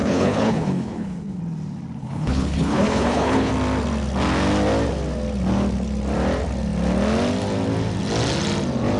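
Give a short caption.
Off-road racing buggy engines revving hard under load while climbing a muddy slope.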